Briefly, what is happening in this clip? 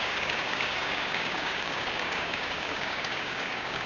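Audience applauding.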